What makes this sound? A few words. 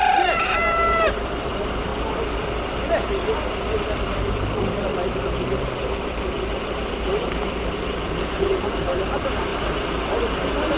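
rooster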